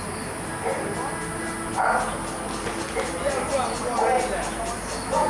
in the Park, Birds and cicadas, A lot of people are doing aerobics
Playing badminton
Zoom H2n MS+XY
Hualien City, Hualien County, Taiwan, 29 August 2014, ~07:00